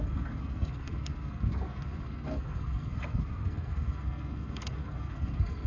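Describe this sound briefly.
Low, steady rumble of a boat's engine running under way, with a few light clicks.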